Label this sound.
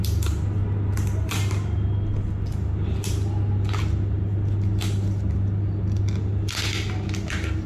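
handling noise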